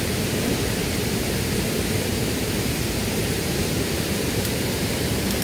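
A steady, low rushing noise at an even level, with a brief higher-pitched call in the first half-second.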